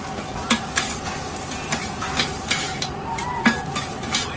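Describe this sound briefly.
Stir-frying in a wok: food sizzling under a steady hiss, while a metal spatula scrapes and knocks against the wok in irregular sharp clicks.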